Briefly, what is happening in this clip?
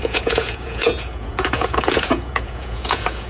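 Paper coffee filter rustling as it is stretched over a cup and held on with a scrunchie.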